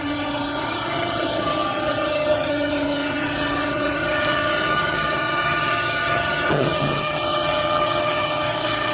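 Hydraulic power unit of a vertical used-clothes baler running with a steady hum of several held tones, one sharp clunk about six and a half seconds in, then the motor cuts off suddenly near the end.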